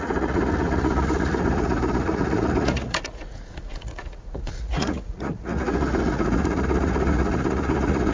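Bass boat's outboard motor, cold in below-freezing weather, cranked from the ignition key and struggling to catch. It runs in two stretches with a weaker patch and a few clicks between them, and needs time to warm up before it will keep running.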